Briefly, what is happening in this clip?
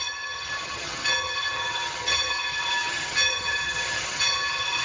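Steam locomotive passing close by.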